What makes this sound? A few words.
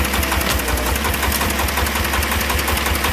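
diesel engine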